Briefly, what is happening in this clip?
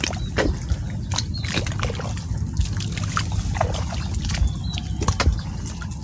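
Footsteps on the muddy ground of a mangrove path, mixed with mangrove branches and leaves brushing against the walkers. The sound is an irregular run of soft wet clicks and rustles.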